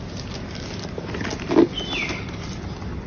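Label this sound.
zipper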